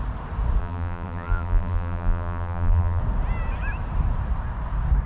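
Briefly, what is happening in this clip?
Wind buffeting the microphone with an uneven low rumble.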